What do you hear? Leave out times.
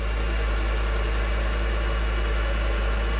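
Ford Focus ST mk2's 2.5-litre turbocharged five-cylinder engine idling steadily just after a cold start, breathing through an aftermarket Ramair intake with an open cone filter.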